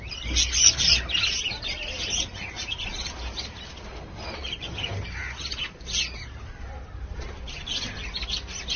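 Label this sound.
budgie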